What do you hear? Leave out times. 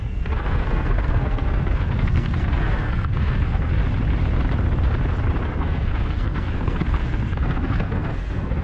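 Wind rushing over an action camera's microphone as a Canyon Strive enduro mountain bike descends a rocky dirt trail at speed, with the tyres rolling and the bike rattling over the ground.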